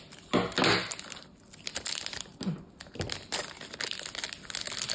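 Thin black plastic blind bag crinkling as it is snipped with scissors and pulled open by hand, with scattered crackling rustles; the loudest rustle comes about half a second in.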